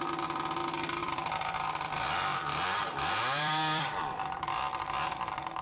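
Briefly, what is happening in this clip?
Rossi 61 (10 cc) two-stroke glow engine in a radio-controlled MB-339 model jet, running steadily at high speed.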